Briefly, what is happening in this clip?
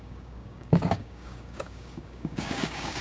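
Room tone.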